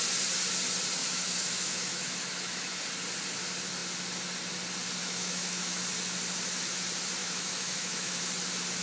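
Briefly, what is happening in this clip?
Product pouring from an overhead load-out spout into an empty hopper-bottom grain trailer, making a steady rushing hiss over a steady low machinery hum.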